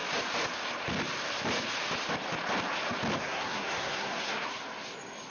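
Jet engine on a wheeled portable toilet running hard: a loud rush with an uneven crackle and a high, steady whine. About four and a half seconds in, the whine drops in pitch and the sound fades.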